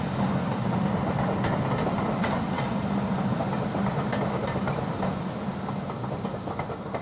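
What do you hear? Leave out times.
Steam locomotive hauling a passenger train past.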